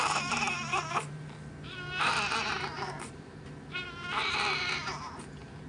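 Newborn baby crying: three short, high-pitched wails of about a second each, with pauses between.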